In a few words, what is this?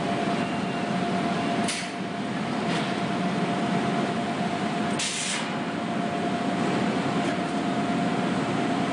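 bale press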